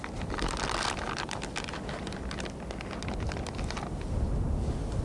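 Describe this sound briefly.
Hands rustling and fiddling with a small object.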